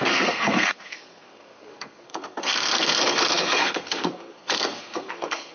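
Cordless DeWalt driver runs in one burst of about a second and a half, driving a fastener into a metal junction box, followed by a short sharp click. A second of scraping noise comes before it.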